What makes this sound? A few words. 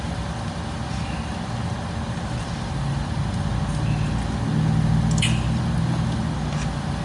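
machine hum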